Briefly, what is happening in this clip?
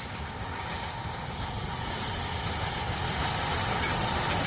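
Steam locomotive hauling a goods train, growing steadily louder as it approaches.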